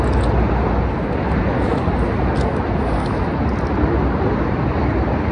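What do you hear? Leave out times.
Steady outdoor background noise: an even, low rumbling hiss with no distinct events.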